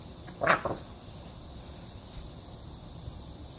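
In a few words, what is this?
dog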